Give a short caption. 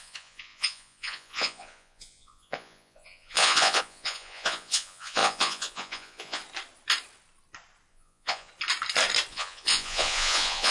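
A baby handling and knocking a plastic toy dump truck and other toys.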